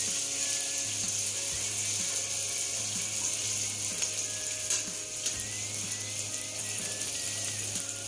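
Pork, onion, carrot and bell pepper pieces sizzling as they fry in a nonstick wok, with small crackles and pops through a steady hiss. A constant low hum runs underneath.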